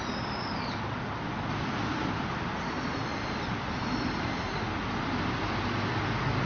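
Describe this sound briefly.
Steady rumble of distant road traffic.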